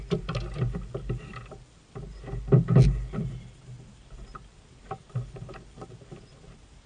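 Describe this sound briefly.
Handling noises of a striped bass and a landing net in a kayak as the fish is unhooked: scattered sharp clicks.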